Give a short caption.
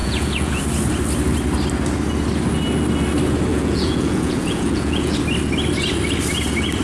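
Outdoor pond-side sound.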